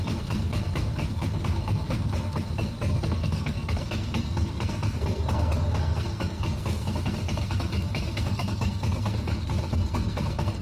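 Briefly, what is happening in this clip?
Galaxi roller coaster car rumbling along its steel track.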